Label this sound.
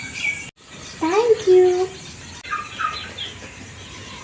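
bird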